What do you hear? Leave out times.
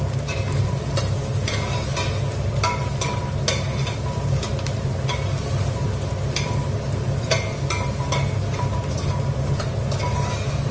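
Chicken pieces and sliced onion sautéing in a stainless steel pot, sizzling, while a utensil stirs and scrapes around the pot with frequent clicks and taps against the metal. A steady low hum runs underneath.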